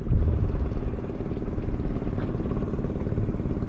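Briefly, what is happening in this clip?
Car engine and road rumble heard from inside the cabin.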